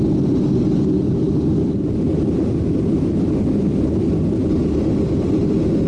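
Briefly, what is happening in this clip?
Steady cabin noise of a Boeing 737-700 in its climb after takeoff: a constant deep drone of its CFM56 jet engines and airflow, heard from inside the cabin.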